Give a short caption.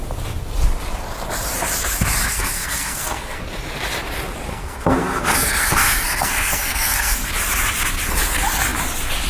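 A chalkboard eraser rubbing back and forth across a chalkboard, wiping off chalk writing in long scraping strokes.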